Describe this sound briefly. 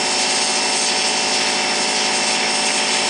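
Pressure washer rated at about 4,200 PSI running with the trigger held, its pump and motor giving a steady drone of several held tones. The high-pressure water jet hisses as it blasts into the pumpkin's rind to carve a mouth.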